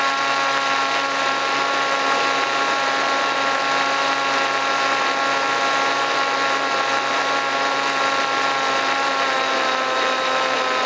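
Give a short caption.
RC model plane's motor and propeller running steadily in flight, picked up by the onboard camera's microphone: a steady whine over a hiss of air.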